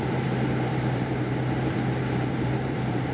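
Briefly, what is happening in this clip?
Mercedes-Benz O-500RSD coach's diesel engine running at low speed as the bus crawls along, heard inside the upper-deck cabin as a steady low drone.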